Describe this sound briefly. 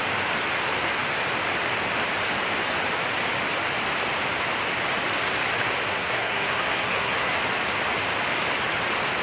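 River water rushing steadily, a loud even rush with no breaks.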